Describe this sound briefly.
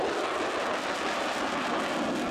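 Lockheed Martin F-35A's single Pratt & Whitney F135 turbofan at takeoff power: a loud, continuous jet roar with a high steady whine as the jet lifts off and climbs away.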